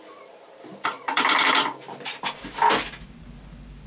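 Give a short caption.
A series of sharp clicks and knocks.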